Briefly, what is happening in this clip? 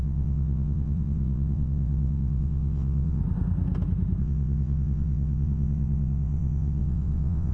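Yamaha V Star 1300's V-twin engine running steadily under way, heard from on the motorcycle, with a low pulsing exhaust beat.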